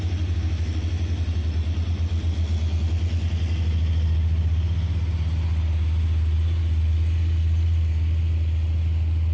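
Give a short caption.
Heavy truck diesel engine labouring up a steep climb, a loud low steady drone that eases off as it pulls away.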